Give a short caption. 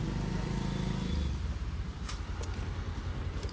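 Motorcycle engine running as the bike pulls away and rides off at low speed.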